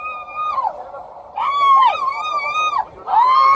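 People on a train whooping in long, high, drawn-out calls, several voices overlapping, each call held about a second and falling away at the end, about three in a row.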